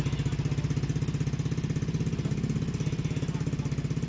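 Honda Vario scooter's single-cylinder engine running steadily through an F2Racing SS-type aftermarket exhaust, with an even, pulsing exhaust beat.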